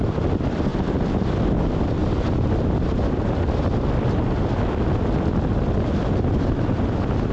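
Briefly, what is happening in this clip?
Steady wind noise rumbling on the microphone over the road noise of a vehicle on the move.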